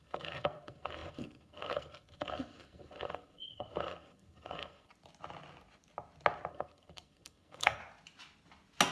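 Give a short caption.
Handheld manual can opener cutting around the lid of a can of coconut milk.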